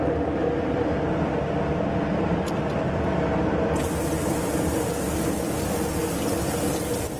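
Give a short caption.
Water spray rinse running over a penetrant wash station, washing excess fluorescent penetrant off a pistol barrel.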